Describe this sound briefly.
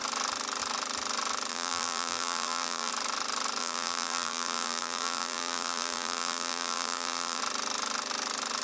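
Film projector running with a steady, rapid mechanical clatter and hum.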